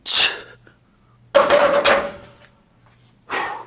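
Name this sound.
barbell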